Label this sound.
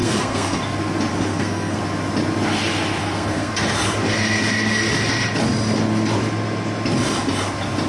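machine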